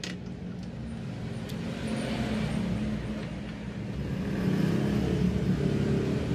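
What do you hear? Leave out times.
Motor vehicles passing on a road, a low rumble that swells and fades several times, with a few light clicks and taps from handling a plastic motorcycle grab bar and its fittings.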